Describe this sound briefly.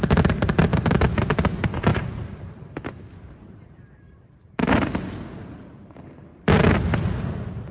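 Daytime colour-smoke fireworks.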